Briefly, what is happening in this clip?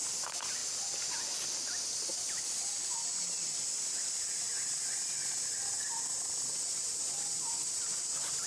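Steady high-pitched insect chorus filling a tropical forest, with a few faint bird chirps.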